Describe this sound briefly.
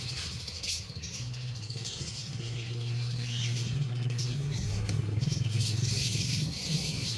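Pineapple green-cheeked conures chirping and squawking in short calls, with bursts of wing flapping, over a steady low hum.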